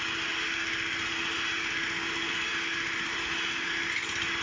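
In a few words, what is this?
hand mixer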